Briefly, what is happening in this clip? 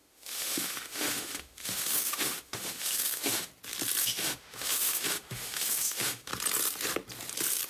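Clear slime squished and stretched by hand in a bowl: sparse, quiet sticky squelches and pops.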